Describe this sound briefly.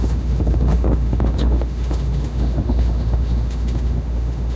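Baby dwarf hamsters scrabbling about in wood-shaving bedding: scattered light scratches, rustles and clicks over a low hum.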